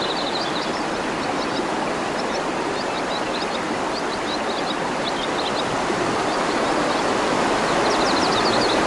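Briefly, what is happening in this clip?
Steady rush of a shallow river flowing over rocks, with birds giving short, rapid high chirping calls again and again.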